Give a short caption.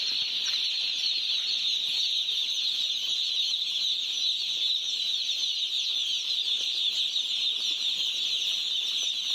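A large flock of day-old chicks peeping all at once: a dense, high-pitched chorus of overlapping cheeps that never lets up.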